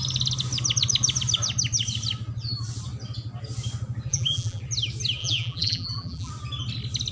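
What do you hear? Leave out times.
Domestic canary singing: long runs of rapid trills and chirps with short pauses between phrases.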